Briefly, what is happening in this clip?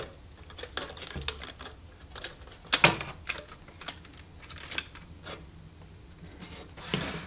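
Scattered clicks and knocks of plastic and metal parts being handled as a Philips DCC 900 cassette deck is taken apart and its tape transport lifted out of the chassis.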